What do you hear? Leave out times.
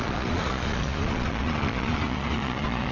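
Street traffic noise.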